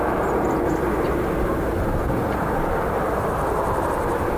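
Steady outdoor background noise, a low rumble with a hiss, and a few faint high chirps about half a second in.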